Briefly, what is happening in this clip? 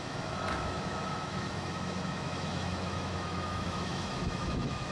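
Airbus A321's IAE V2500 turbofan engines running: a steady jet rumble.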